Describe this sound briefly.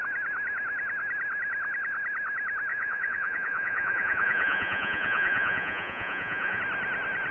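Shortwave broadcast of an MFSK colour picture coming through an Icom IC-R8600 receiver: a steady whistling data tone, rippling with rapid regular ticks as the image is sent line by line, over radio hiss.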